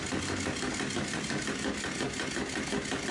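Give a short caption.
Battery motor unit of an electric flopping-fish cat toy, out of its plush body, running with a rapid mechanical rattle as its wagging arm swings.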